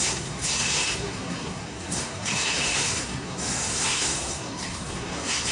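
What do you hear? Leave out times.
Enclosed autorack freight cars rolling past on a curve.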